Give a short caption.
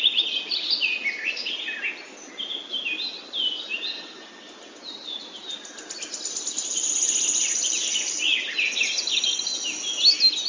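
Birds chirping and warbling.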